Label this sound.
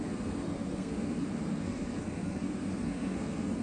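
excavator engine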